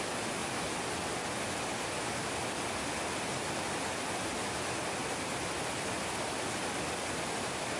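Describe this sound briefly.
Waterfall on a rain-swollen mountain stream, water cascading over boulders with a steady, roaring rush.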